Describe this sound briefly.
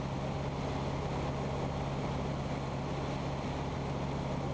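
Cessna 150's four-cylinder Continental O-200 engine and propeller running steadily in flight, heard from inside the cabin.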